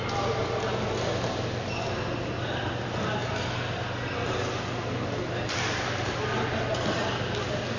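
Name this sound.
badminton racket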